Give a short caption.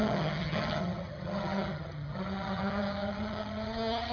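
Rally car engine revving hard and changing gear as it drives a stage, rising and falling in pitch with each shift.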